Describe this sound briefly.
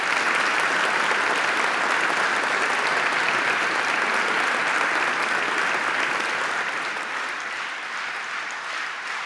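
An audience applauding at length.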